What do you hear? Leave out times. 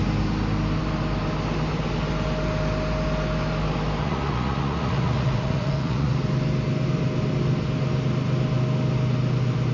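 Komatsu PC210LC-11 excavator's six-cylinder diesel engine idling steadily.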